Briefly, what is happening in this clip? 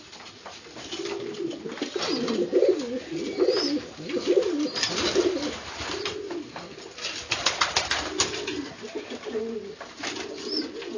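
Domestic pigeons cooing over and over, several birds overlapping, with now and then a flutter of wings and scuffling.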